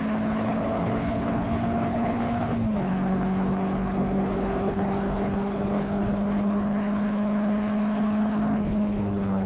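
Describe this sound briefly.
Coventry Climax FWA four-cylinder racing engine of an Elva MkIV, very loud from the cockpit at racing speed. It holds long pulls at high revs with the pitch slowly climbing.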